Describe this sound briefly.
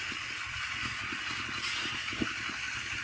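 Steady high buzzing chorus of forest insects, with a low rumble and scattered low knocks underneath.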